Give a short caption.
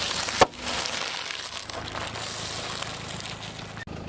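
A car's engine idling while its tyre rolls slowly over one object after another, crushing them with crunching and crackling and several sharp cracks and pops.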